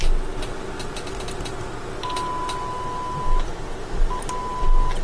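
A small faceplate speaker from a Vertex VX-3200 radio, fed straight from a signal generator, plays a steady 1 kHz test tone in on-off beeps as the clip leads make and break contact on its terminals. The first beep lasts over a second, then comes a brief blip and a shorter beep near the end. The tone shows that the speaker itself works. A few light clicks of lead handling come before it.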